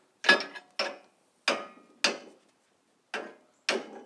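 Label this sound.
metal striking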